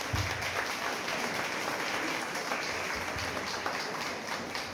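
Audience applauding, many hands clapping together in a dense steady patter that eases off slightly near the end.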